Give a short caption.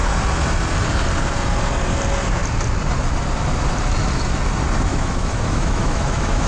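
Honda CBR500R's parallel-twin engine running steadily at road speed, mixed with heavy wind rush on the microphone.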